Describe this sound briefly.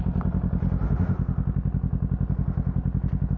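Kawasaki Z650's parallel-twin engine idling steadily, a fast even pulse.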